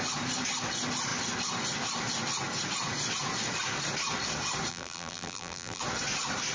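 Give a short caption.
Metal lathe turning a steel screw conveyor shaft, the cutting tool scraping steadily against the spinning workpiece with a fast, regular pulse.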